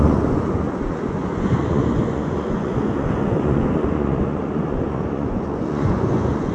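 Small waves washing onto the beach in a steady hiss that swells and eases gently, with wind rumbling on the microphone.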